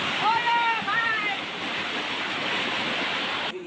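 Floodwater rushing down a street as a torrent: a loud, steady rush of water. It cuts off suddenly shortly before the end.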